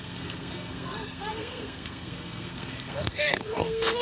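Car engine idling with a steady low hum, and voices briefly over it.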